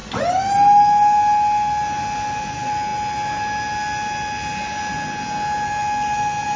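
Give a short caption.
Electric stacker's hydraulic lift pump motor whining at a steady high pitch as the forks are raised.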